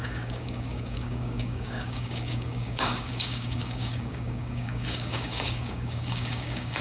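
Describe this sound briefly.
Gloved hands handling small plastic mixing cups and pigment bottles on a work table, with light rustling and a few sharp clicks and taps as they are picked up and set down.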